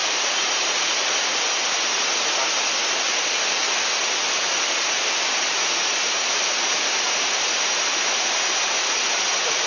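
Small waterfall and its stream pouring into a pool: a steady, even rush of water.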